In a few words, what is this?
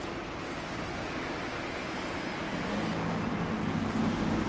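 motorcycle exhaust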